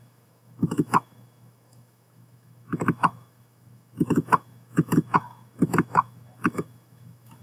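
Computer mouse button clicking in quick double-clicks, a pair of sharp clicks about every second, opening folder after folder.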